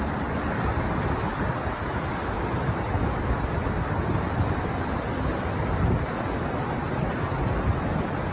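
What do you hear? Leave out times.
Steady rushing of a fast-flowing river current, with wind buffeting the microphone in uneven low rumbles.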